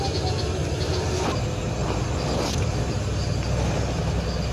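Short bird chirps and a fast insect ticking over a steady low rumble, with two sharp clicks, the louder one a little before the middle.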